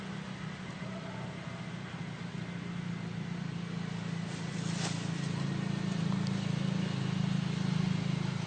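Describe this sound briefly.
Low, steady rumble of a motor vehicle's engine.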